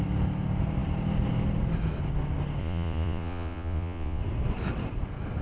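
Motorcycle engine running steadily at road speed over wind and road noise, its note easing lower about one to two seconds in. A short burst of noise comes about four seconds in.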